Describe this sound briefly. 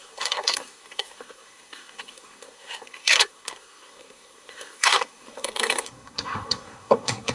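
Irregular metallic clicks, clinks and short scrapes of metal parts and hand tools being handled while an electric planer is dismantled: the blade clamp plates and blades coming off its cutter drum.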